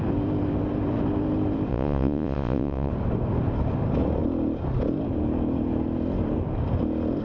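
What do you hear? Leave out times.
Enduro dirt bike engine running under way, heard close up from on board.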